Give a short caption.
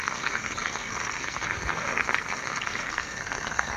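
A thin stream of water falling and splashing steadily onto wet grass, faint.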